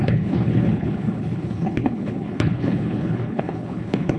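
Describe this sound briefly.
Aerial firework shells bursting at a distance.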